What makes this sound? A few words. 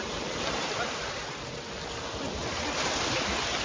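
surf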